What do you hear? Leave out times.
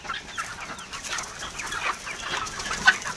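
A flock of chickens clucking.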